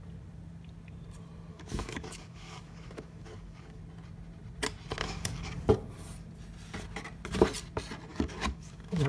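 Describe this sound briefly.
Scissors snipping into coloured cardstock in a series of short, separate cuts with pauses between them.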